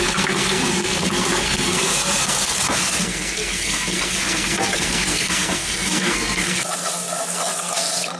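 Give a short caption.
Kitchen tap running into a stainless steel sink, splashing over hands being washed, with a few sharp knocks.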